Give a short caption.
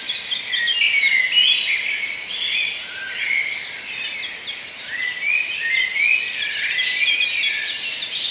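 Birds chirping and singing, many short overlapping calls and quick whistled glides in a continuous chorus.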